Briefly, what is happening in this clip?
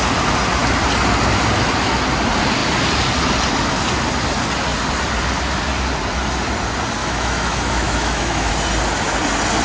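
Street traffic.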